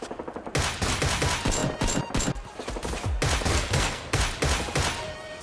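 Rapid gunfire, many shots fired in quick bursts, thinning out near the end.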